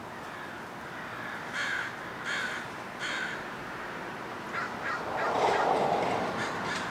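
American crows cawing: three separate caws about two seconds in, then a quicker run of short caws through the last few seconds. A brief rushing noise, the loudest thing here, swells and fades during that run.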